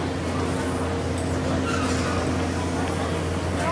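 Stationary, coupled E259 series Narita Express electric trains giving off a steady low hum with a faint even whine, with voices faintly in the background.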